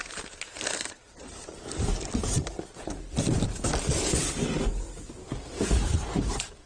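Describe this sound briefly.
A cardboard shipping box being opened and unpacked by hand: flaps and cardboard rustling and scraping, with a few knocks as things are set down on a wooden workbench.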